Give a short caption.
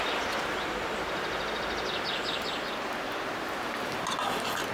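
Steady rushing of a flowing river.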